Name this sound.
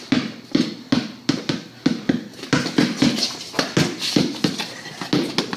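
basketball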